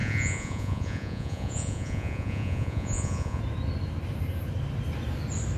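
A bird chirping, short high notes repeating about every second and a half, over steady low outdoor background noise.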